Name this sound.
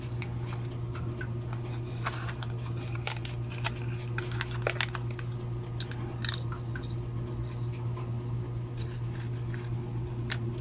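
phone parts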